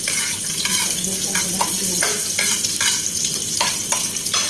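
Food sizzling in a frying pan while a utensil stirs it, with short scraping knocks against the pan about two to three times a second over the steady sizzle.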